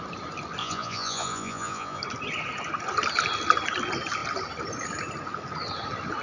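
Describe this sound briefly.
Muddy river water running.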